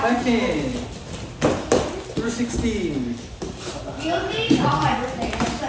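Sharp slaps of kicks striking a handheld taekwondo kicking paddle: two in quick succession about one and a half seconds in, and one more near the end, with people talking between them.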